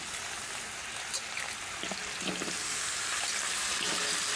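Julienned carrots poured into a wok of frying garlic, sizzling in hot oil. The sizzle grows louder about halfway through, with a sharp click about a second in.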